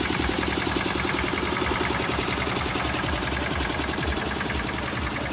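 Old tractor engine running close by with a fast, even knocking beat.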